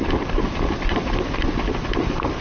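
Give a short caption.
Footsteps on a dusty, debris-strewn concrete floor: quick, uneven steps with sharp scuffs and clicks.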